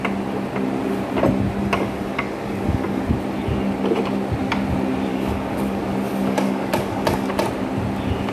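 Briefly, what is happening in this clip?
Scattered light metal clicks and knocks from a homemade carriage clamp on a hollow-chisel mortiser, worked by hand to clamp a board. A steady low hum runs underneath.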